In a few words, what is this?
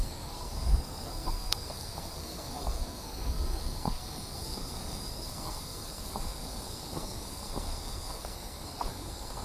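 footsteps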